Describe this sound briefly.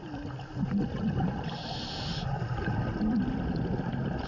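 Scuba diver breathing through a regulator underwater.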